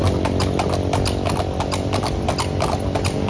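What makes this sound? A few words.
horse hooves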